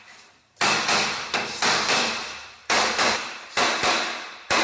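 Hammer blows, about one a second, each ringing out and echoing through a large hall.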